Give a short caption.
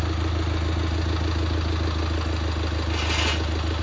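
A heavy vehicle's engine running with a strong low hum.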